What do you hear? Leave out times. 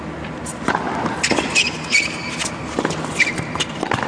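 Tennis rally.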